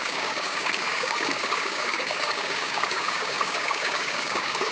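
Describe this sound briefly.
Water pouring down a small waterfall and splashing in a steady, unbroken rush.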